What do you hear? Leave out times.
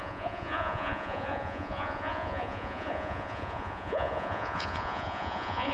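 Indistinct, fairly quiet speech over a steady low background rumble.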